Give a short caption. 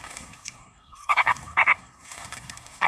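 Animal calls.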